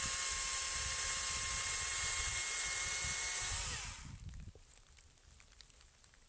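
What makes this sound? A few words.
chainsaw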